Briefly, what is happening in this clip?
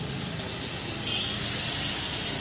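Fresh betel leaves rustling and rubbing as they are handled and wiped by hand on a stone counter, over a steady background of street noise.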